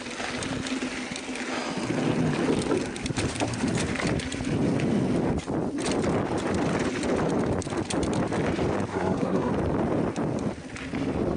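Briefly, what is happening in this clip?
Mountain bike riding down a rough trail: tyres on dirt and rock, with frequent rattles and knocks from the bike, and wind noise on the microphone.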